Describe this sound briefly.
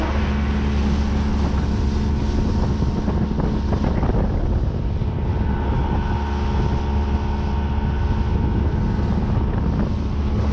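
Boat's outboard motor running at speed, with wind buffeting the microphone and water rushing and spraying along the hull.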